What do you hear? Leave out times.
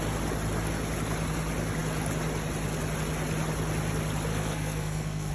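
Land Rover Defender Td5's five-cylinder turbodiesel running at a steady low speed as the front wheel ploughs through deep floodwater, with a constant rush and splash of water from the bow wave and wheel spray.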